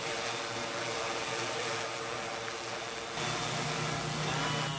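Tarot T960 hexacopter's six electric motors and 18-inch propellers hovering overhead, a steady whirring hum. About three and a half seconds in, the hum steps up in pitch and loudness.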